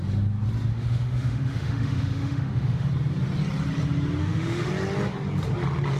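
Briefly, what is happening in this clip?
Several banger-racing cars' engines running hard around the track.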